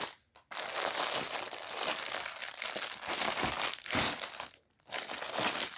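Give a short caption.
Clear plastic packaging bags crinkling and rustling as bagged hair bundles are handled and shifted about, in uneven handfuls with many short pauses.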